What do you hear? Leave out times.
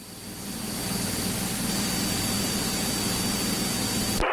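Cessna 182 light aircraft in cruise: a steady drone of the piston engine and propeller under a rush of wind hiss, with a thin steady whistle.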